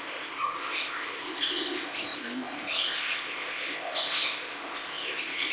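Rainbow lorikeets giving shrill screeches and chattering calls in short repeated bouts, with a fast rattling trill around the middle.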